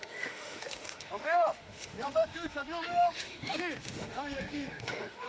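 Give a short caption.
Children's high voices shouting and calling out across a football pitch, several short calls overlapping and rising and falling in pitch, with a few sharp knocks in between.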